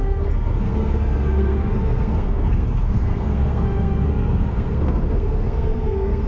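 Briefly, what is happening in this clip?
Bobcat T650 compact track loader's diesel engine and hydraulics running steadily, heard loud from inside the cab, its pitch wavering a little as the machine works dirt.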